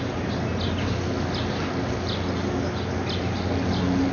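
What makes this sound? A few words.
puppy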